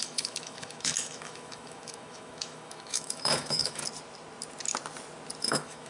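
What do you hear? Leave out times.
Scattered small clicks and taps of a LeapFrog Tag reader pen's plastic casing being handled and its small screws driven in with a precision screwdriver.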